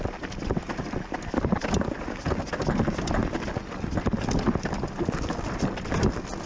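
Boardman mountain bike clattering at speed over a rough, rocky descent with jumps: tyres crunching on stones and the bike jolting and rattling in quick irregular knocks, with wind buffeting the microphone.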